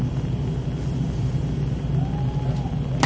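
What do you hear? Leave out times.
Handheld hair dryer running steadily, a low motor hum under a soft rush of air.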